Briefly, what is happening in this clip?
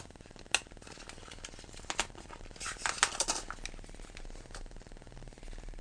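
Hands handling a small LCD monitor, its plastic stand and cable: a run of sharp plastic clicks and knocks in two groups.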